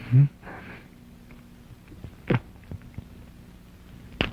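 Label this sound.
breathing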